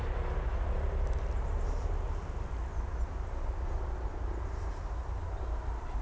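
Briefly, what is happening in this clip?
Wind rumbling on the microphone over a steady outdoor hiss.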